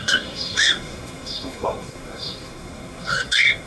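Cockatiels in an aviary calling: a string of short chirps and squawks. The loudest come right at the start, near one second, and as a pair about three and a half seconds in, with softer calls in between.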